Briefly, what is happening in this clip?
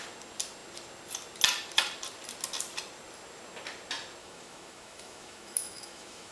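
Small screwdrivers clicking and scraping on the plastic underside of a Sony Vaio VGN-SR laptop as screws are taken out, with small metal screws and tools clinking down on a ceramic tile tabletop.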